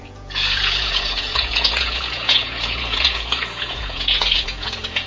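An egg dropped into hot oil in a kadhai, sizzling and crackling from about half a second in.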